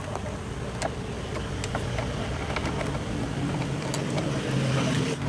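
A motor vehicle engine running with a low rumble that grows steadily louder, taking on a steady hum of stacked tones in the last second or two. A few light clicks sound over it, fitting the screwdriver working the scooter's panel screws.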